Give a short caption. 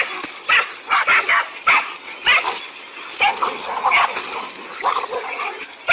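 Several dogs barking rapidly and without pause, barks overlapping, as the pack bays at a large snake it has surrounded.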